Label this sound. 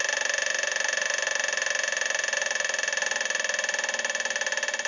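alarm clock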